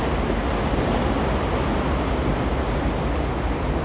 天福村, Hsiao Liouciou Island - On the coast
On the coast, Sound of the waves
Zoom H2n MS +XY
Pingtung County, Taiwan